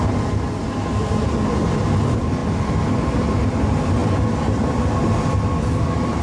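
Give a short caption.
Alstom NS-16 rubber-tyred metro train running at speed in a tunnel, heard inside the driver's cab.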